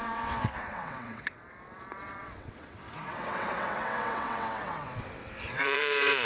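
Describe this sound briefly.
A herd of cows and calves mooing and bawling, many calls overlapping one after another.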